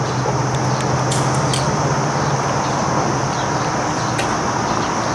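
Steady high insect chirring over a low steady hum, with a few faint clicks; no horn is sounded.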